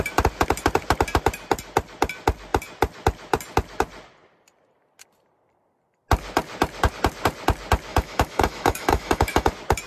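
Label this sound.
gunfire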